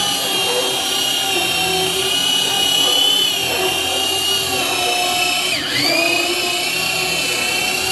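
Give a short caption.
Electric roof-seaming machine running along the joint between curved steel roof panels, its motor giving a steady high whine as it crimps the seam shut.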